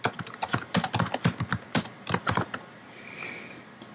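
Computer keyboard typing: a quick, irregular run of keystrokes entering a short line of text, stopping about two-thirds of the way through.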